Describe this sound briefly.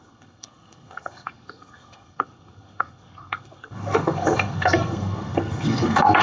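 Small clicks and light knocks of hand tools and wires being handled at a water pump's wiring.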